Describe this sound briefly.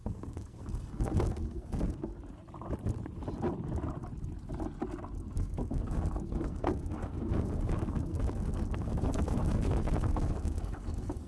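Wind buffeting the camera microphone on a fast mountain-bike descent, with the tyres rumbling and the bike rattling and knocking over a rough, muddy track.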